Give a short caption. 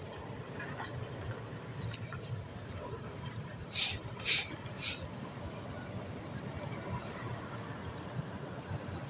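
Insects trilling steadily in a high pitch.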